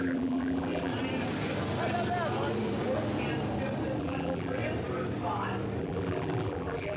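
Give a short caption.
Indistinct chatter of several nearby people over a steady low drone of dirt-track race car engines.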